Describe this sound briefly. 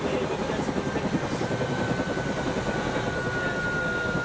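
Helicopter rotor and engine running, heard from inside the cabin, as the aircraft sets down and sits on the ground.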